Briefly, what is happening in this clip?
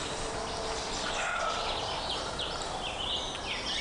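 Small birds chirping over and over, over a steady low background hum.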